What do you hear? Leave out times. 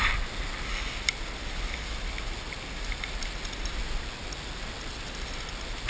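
Spinning reel being cranked in three short spells, a light ticking whir each time, over a low steady rumble of river and wind.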